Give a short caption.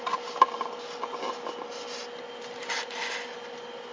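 Small 3D-printed plastic parts being handled and moved about on a hard surface.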